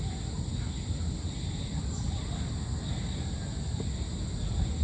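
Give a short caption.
Evening outdoor ambience: a steady high-pitched insect chorus over a low rumble.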